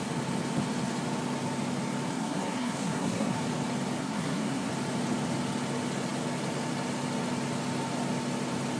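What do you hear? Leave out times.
Fire engine running steadily: a constant engine hum with a steady higher whine over it.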